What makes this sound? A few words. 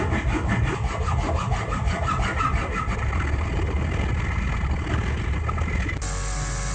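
sandpaper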